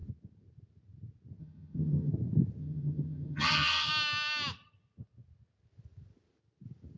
Sound effects > Animals
Young goat bleating. Field recording, with Samsung phone.
bleating, farm